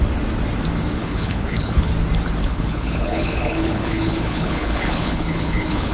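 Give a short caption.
Steady forest ambience with a few faint, short high chirps from birds or insects, under low held tones like a quiet drone.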